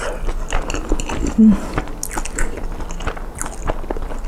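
Close-miked chewing of a mouthful of cheese fried rice, with wet mouth clicks and crackles and a short hummed "mm" about a second in.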